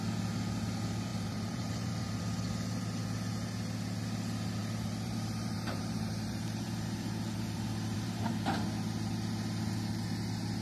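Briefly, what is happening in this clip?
Hitachi crawler excavator's diesel engine running steadily as the machine digs and swings its bucket, with a few faint knocks.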